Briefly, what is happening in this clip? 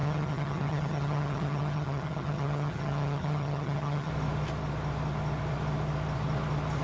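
Diesel engine of a KiHa 47 railcar idling steadily, a constant low hum with no change in speed.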